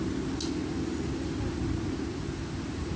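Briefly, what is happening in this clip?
Steady low rumble of background noise, with a few faint clicks now and then.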